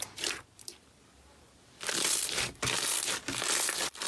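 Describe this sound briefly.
Thick slime being pressed and kneaded by hand, giving a dense run of sharp crackles and pops.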